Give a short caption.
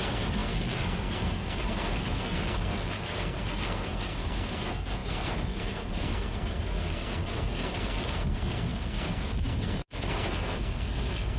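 Heavy rain pelting a moving car's windshield and roof, over the steady rumble of road and wind noise heard from inside the cabin.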